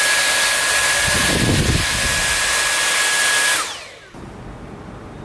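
Dyson cordless stick vacuum running with its crevice tool on, a loud steady rush of air over a high constant motor whine, with a brief deeper rush about halfway through as the nozzle works along a headboard. The motor winds down and stops about four seconds in.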